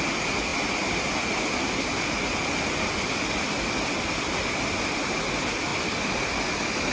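Steady rushing of a small waterfall plunging into its pool, with a steady high-pitched hum above it.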